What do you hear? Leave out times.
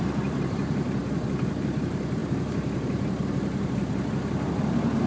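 Nissan Patrol GQ's RD28 2.8-litre straight-six diesel idling steadily, heard inside the cabin, breathing through a 3-inch exhaust with no mufflers.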